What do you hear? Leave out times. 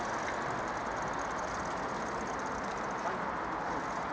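Steady city road and traffic noise heard from a bicycle riding in a group of cyclists.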